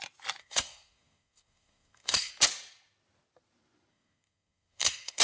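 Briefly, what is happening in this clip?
Two 9 mm CZ 75 pistol shots, each ringing out and fading.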